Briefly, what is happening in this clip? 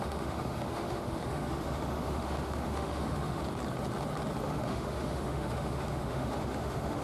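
Tugboat's diesel engine running steadily as it cruises past, a low drone with an even beat.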